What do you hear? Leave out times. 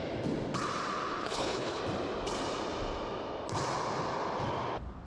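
Pickleball rally in an enclosed racquetball court.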